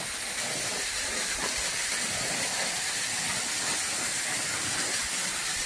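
Steady rushing hiss of a waterfall's falling water.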